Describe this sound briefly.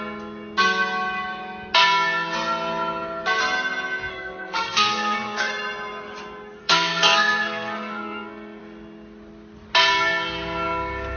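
Five-bell church peal, bronze bells cast by De Poli in 1949 and tuned to an E major scale, played one stroke at a time as a tune by bell ringers in concert style. About fifteen strokes fall at uneven intervals, each bell ringing on under the next.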